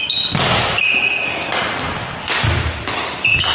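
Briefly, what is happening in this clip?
Badminton doubles rally.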